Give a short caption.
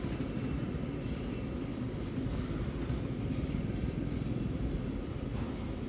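Freight train of covered goods wagons rolling past: a steady rumble of steel wheels on rail.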